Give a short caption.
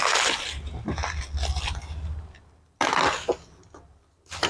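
Plastic bubble wrap being cut with a box cutter and pulled off a cardboard box. It rustles and crinkles in broken bursts.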